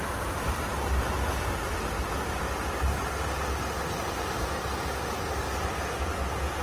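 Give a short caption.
Inland motor cargo barge passing on the river, its engine a low steady drone under an uneven low rumble.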